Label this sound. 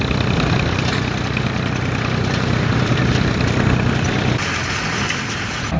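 farm machinery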